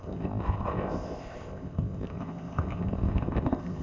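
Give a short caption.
Scuba divers breathing through regulators, heard underwater through the camera housing.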